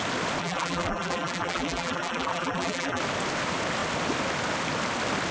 Rio y cascada
Stereo xy zoom h6. Alto El toro, Risaralda.
Cascada, Colombia, Rio, River, Water, Waterfall